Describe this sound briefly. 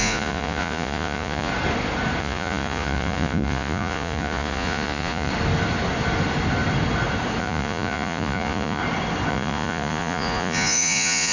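Double-headed EF64 electric locomotives on a freight train creeping in to a stop, wheels and brakes squealing over a loud hiss of air.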